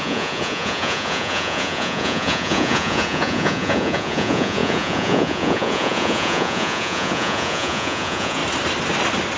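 Freight cars of a BNSF intermodal stack train rolling past close by: a steady, loud rush of steel wheels on rail with repeated clicks of the wheels passing over rail joints.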